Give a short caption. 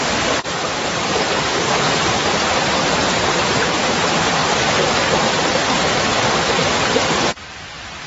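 Small rocky forest creek flowing: a steady rush of water over stones.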